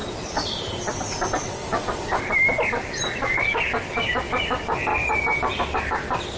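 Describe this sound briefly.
Domestic hens clucking in several stretches of rapid, low clucks, with small birds chirping high throughout.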